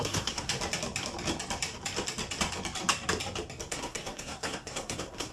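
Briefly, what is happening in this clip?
Wire whisk beating crêpe batter in a bowl.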